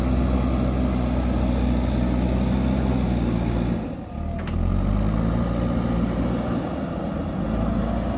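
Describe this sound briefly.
JCB backhoe loader's diesel engine running at working revs, dropping briefly and climbing back up a few times.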